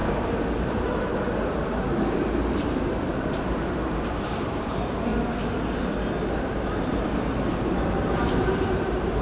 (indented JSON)
{
  "title": "Deutz, Köln, station - historic station hall",
  "date": "2012-03-10 18:00:00",
  "description": "Köln Deutz train station, historic station hall ambience\n(tech note: sony pcm d50, builtin mics 120°)",
  "latitude": "50.94",
  "longitude": "6.97",
  "altitude": "47",
  "timezone": "Europe/Berlin"
}